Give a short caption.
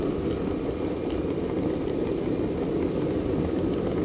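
A model diesel multiple unit (DMU) train running along the track, heard from on board: a steady mechanical rumble that grows slightly louder, with a few sharp clicks.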